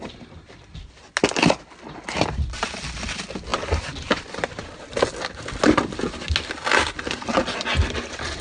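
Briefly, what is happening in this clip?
Small cardboard shipping box being torn open by hand: irregular tearing, rustling and scraping of the cardboard, broken by sharp cracks as the flaps are pulled apart.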